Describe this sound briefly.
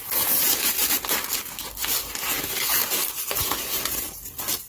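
Newspaper wrapping crinkling and rustling as hands unfold it from around an egg, in dense bursts of crackles.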